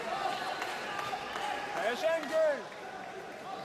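Several voices shouting over the hum of a large sports-hall crowd, with two loud calls that rise and fall in pitch a little past halfway.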